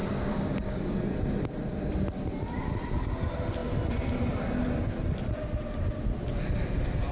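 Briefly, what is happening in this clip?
Indistinct chatter of a crowd of visitors in a large marble hall, over a steady low rumble, with a few sharp clicks.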